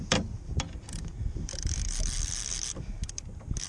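Baitcasting fishing reel clicking and ratcheting while a hooked fish, taken for a salmon, is fought, with scattered sharp clicks and a stretch of high buzzing about two seconds in. Low wind rumble on the microphone underneath.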